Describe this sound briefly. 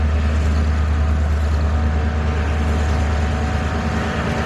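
Soo Line diesel-electric freight locomotive's engine running with a steady low drone as the train rolls slowly toward and past.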